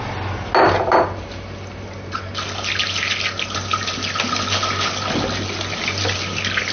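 A kitchen tap running water into a plastic colander in a stainless-steel sink as soaked soya chunks are rinsed and squeezed by hand, the steady splash starting about two seconds in. Before that come two sharp ringing clinks a third of a second apart, the loudest sounds, from the glass bowl knocking against the sink.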